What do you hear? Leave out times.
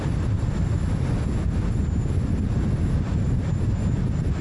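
Wind rushing over the microphone of an action camera mounted on the outside of a moving car, together with tyre and road noise: a loud, steady rumble that never lets up, with a faint high whine.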